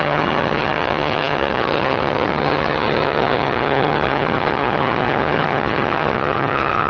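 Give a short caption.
Boeing 777 jet engines passing, a steady roar with a whine sliding down in pitch.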